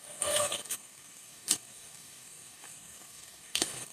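Close-miked wet chewing and mouth smacks from eating a soft white-bread sandwich filled with chocolate cream. A cluster of smacks comes about half a second in, a single click near the two-second mark, and two more close together near the end.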